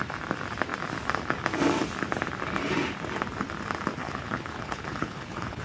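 Wooden wick of a WoodWick Trilogy candle crackling faintly as it burns, a quick irregular run of tiny pops, with a brief rustle of handling about one and a half seconds in.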